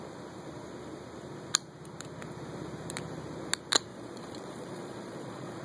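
Single-pin picking of a Chateau lock with spool pins: a few short, sharp clicks of the pick working the pins. One comes a little under two seconds in, then two close together about four seconds in, over a faint hiss.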